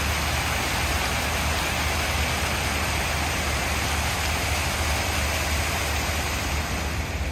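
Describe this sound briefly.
Ground fountain with many water jets splashing steadily onto wet paving, an even rushing hiss, with a low rumble underneath.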